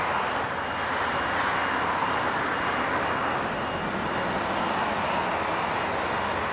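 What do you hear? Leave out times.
Steady din of heavy construction machinery and diesel engines, with a high warning beeper sounding on and off in rapid beeps.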